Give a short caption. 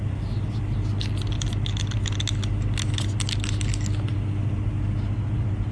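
A steady low hum runs throughout.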